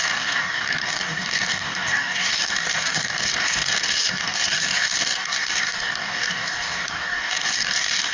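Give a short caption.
Harvest machinery running close to the microphone during the rapeseed harvest: a dense, continuous mechanical clatter of fine rattles and clicks over a steady whine.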